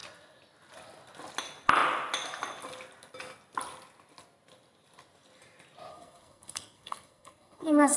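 Crockery knocks and clinks as small ceramic bowls and plates are handled on a stone countertop, the loudest a sharp knock about two seconds in, with a few lighter clinks after it.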